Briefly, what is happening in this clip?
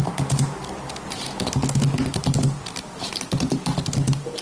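Typing on a computer keyboard: quick runs of keystroke clicks in bursts, with short pauses between them.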